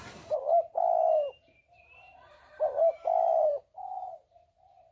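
A dove cooing: two phrases, each a short coo followed by a longer one, about two seconds apart, with softer coos trailing off near the end. A small bird chirps faintly in between.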